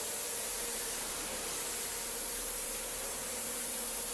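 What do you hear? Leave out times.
Pressure washer wand spraying a high-pressure water jet onto a soapy, wet rug: a steady hiss, with a faint steady hum underneath.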